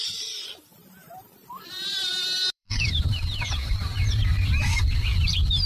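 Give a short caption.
Short clips of animal calls cut one after another.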